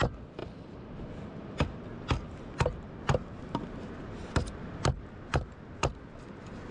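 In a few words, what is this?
hatchet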